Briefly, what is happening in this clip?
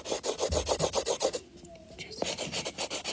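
Brown felt-tip marker scribbling quickly back and forth on paper to colour in a large area: long runs of fast rubbing strokes, broken several times by short pauses.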